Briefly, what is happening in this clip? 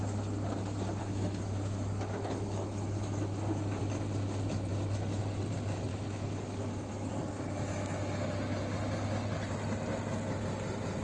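Terex Finlay J-1160 tracked jaw crusher running under load as it crushes concrete and rubble: a steady low diesel drone over the rattle of broken stone.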